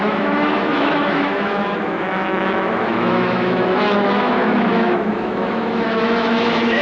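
Several racing sedans' engines running hard together, their pitches rising and falling as the cars accelerate and pass, with a louder rush as cars go by about three and a half and four and a half seconds in.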